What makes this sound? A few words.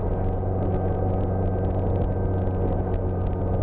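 motorcycle engine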